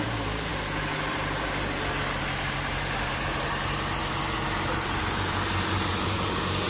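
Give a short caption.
Diesel engine of a Bomag BW 212 single-drum road roller running close by.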